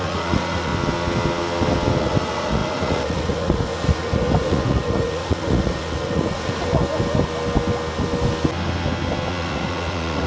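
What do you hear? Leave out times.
Outboard motor running at speed on a boat under way.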